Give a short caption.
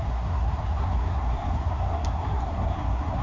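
A Volvo VNL780 semi truck's diesel engine idling steadily, heard from inside the cab.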